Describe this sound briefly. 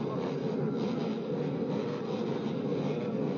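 Several small motorcycle engines running and revving together in a steady, dense din.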